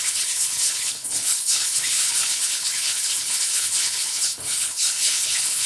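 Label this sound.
water tap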